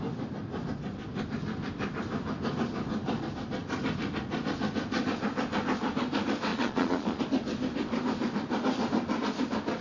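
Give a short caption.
Somerset & Dorset 7F 2-8-0 steam locomotive No. 53808 working hard up a curving grade with a train of coaches, its steady exhaust chuffing and the coaches' wheel and rail noise growing louder as it approaches.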